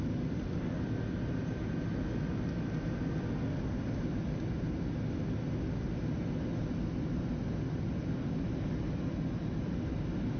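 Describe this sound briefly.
Steady cabin noise of a Boeing 737-800 in flight, from its CFM56 engines and the airflow, heard from a window seat.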